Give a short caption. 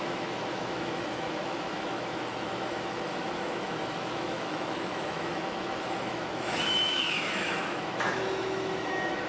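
Fanuc CRX-20iA/L collaborative robot arm moving.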